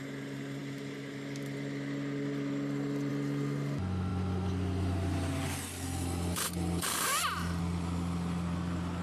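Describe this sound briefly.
Pneumatic impact wrench on a truck's wheel nuts, hammering in about five short bursts, over the steady hum of an idling engine.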